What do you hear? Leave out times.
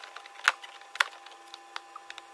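Scattered sharp clicks and light knocks of a rubber coolant hose and its pinch-style clip being worked loose by hand from the heater pipe.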